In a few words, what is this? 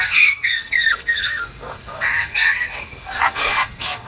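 magpie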